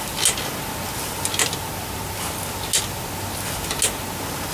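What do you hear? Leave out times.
Scattered sharp metallic clicks and taps of slip-joint pliers gripping and turning a PL-259 coax connector.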